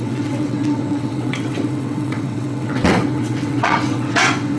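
Three sharp knocks of kitchen things being handled, such as a cupboard door or dishes set down, the first about three seconds in and the other two within the next second and a half, over a steady low hum.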